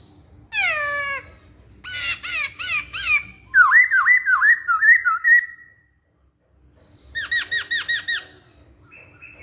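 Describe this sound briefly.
Caged black-throated laughingthrush (poksay hongkong) singing: loud phrases of sliding whistled notes alternating with fast rattling runs of repeated notes, broken by short pauses.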